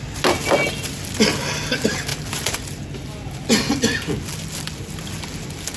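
Plastic wrap crinkling around a new air filter as it is handled, with a few sharp crackles, the loudest about half a second in and another near the middle.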